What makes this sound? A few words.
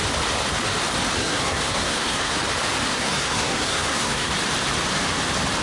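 hot spring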